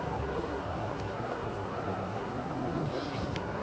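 Steady low outdoor background rumble, with a few faint high ticks about a second in and again near the end.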